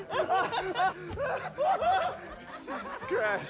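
A person laughing in a run of short giggles and chuckles that rise and fall in pitch.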